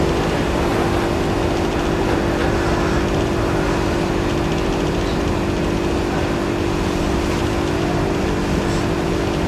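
Steady room hum: a constant low tone over a faint even hiss, with no distinct events.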